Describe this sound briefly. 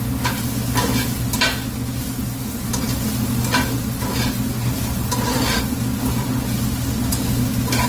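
Sliced onions frying and sizzling steadily in a nonstick frying pan while a metal slotted spatula stirs them, with frequent clicks and scrapes of the spatula against the pan. A steady low hum runs underneath.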